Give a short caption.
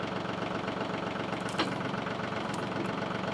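TYM 2515 compact tractor's diesel engine running steadily while the backhoe attachment's hydraulics raise and extend the boom.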